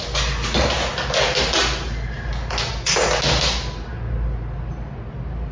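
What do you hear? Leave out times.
A few short bursts of rustling and scuffing as cats move about among their toys and the play tunnel, over a low steady hum.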